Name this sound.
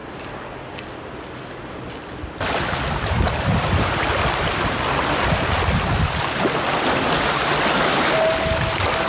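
wind and water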